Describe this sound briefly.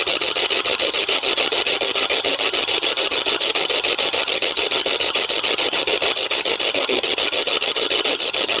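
Steady radio static hiss with a fine rapid flutter, typical of an SB7 spirit box sweeping through radio stations.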